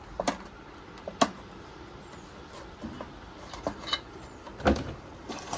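Scattered small clicks and scrapes of a flat metal blade cutting the thread that ties the wires inside a rice cooker's base, two of them sharper, about one and a half and four and a half seconds in.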